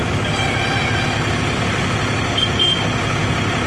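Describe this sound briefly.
Diesel engine of a TIL RT740B 40-ton rough-terrain crane running steadily.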